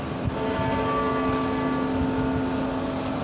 Oslo: The carillon in the Oslo City Hall’s bell tower.
Norge, August 2019